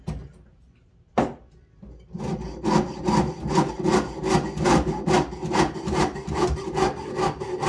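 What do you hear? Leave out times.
Jeweler's saw with a fine blade cutting sheet metal.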